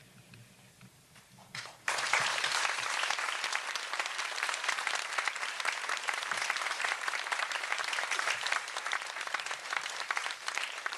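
Audience applauding. After a couple of quieter seconds, the clapping breaks out suddenly about two seconds in and keeps on steadily.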